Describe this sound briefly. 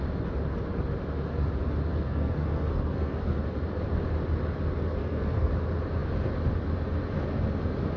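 Yamaha Fazer 150's single-cylinder four-stroke engine running at a steady cruise under wind and road noise, heard from the moving motorcycle.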